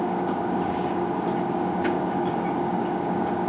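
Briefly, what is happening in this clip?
Steady mechanical hum of the running equipment in an air-quality monitoring station, with rack-mounted gas analyzers and an air conditioner: several steady tones over an even whir.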